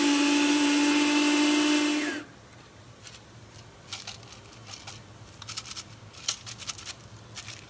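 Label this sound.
blender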